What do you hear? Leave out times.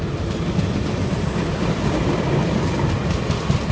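Circumvesuviana narrow-gauge electric train passing close by, its wheels rumbling steadily on the rails.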